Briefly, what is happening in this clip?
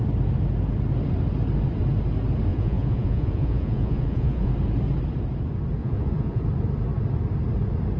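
Steady cabin noise of an Airbus A220-300 in flight: a low, even roar of airflow and its Pratt & Whitney PW1500G geared turbofans, heard from a window seat inside the cabin.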